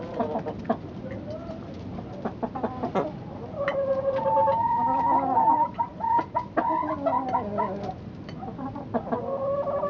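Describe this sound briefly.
A flock of domestic chickens clucking and calling, many birds at once, with short sharp clicks in between.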